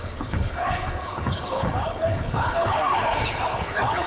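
Dull thuds of punches and kicks landing in a kickboxing bout, with voices shouting in the background.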